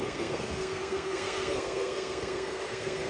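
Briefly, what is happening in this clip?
Airbus A380 jet engines running at low taxi power.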